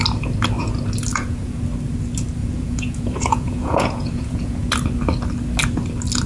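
A person chewing and biting a mouthful of Cinnabon cinnamon roll: soft, irregular mouth clicks, two of them louder, over a faint steady hum.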